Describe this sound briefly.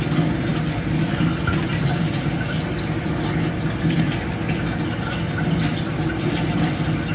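Aquarium water trickling and bubbling steadily, from the tank's filter flow and air bubbles.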